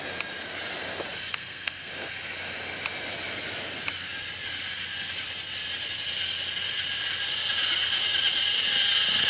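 Battery-powered Trackmaster toy train's motor and gearbox whirring as it runs on plastic track. A few light clicks come in the first half, and a steady high whine grows louder in the second half as the engine comes closer.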